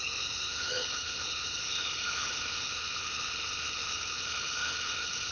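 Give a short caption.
BetaFPV Aquila16 FPV quadcopter's motors whining steadily in flight, with the pitch dipping and rising a little now and then as the throttle changes.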